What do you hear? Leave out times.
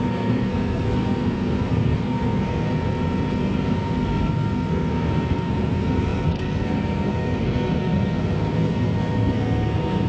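MD-82's rear-mounted Pratt & Whitney JT8D turbofans running at takeoff power, heard inside the cabin.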